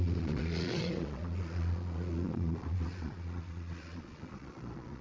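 Car running and rolling with a steady low hum, wind buffeting the phone's microphone held outside the window, with a stronger gust about half a second in.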